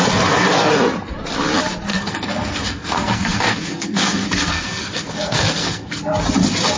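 Zipper on a soft fabric carry case being pulled open, loudest in the first second, followed by faint rustling and small clicks as the lid is lifted and the bag handled.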